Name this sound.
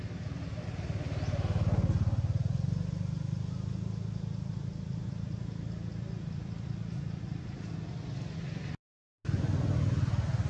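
engine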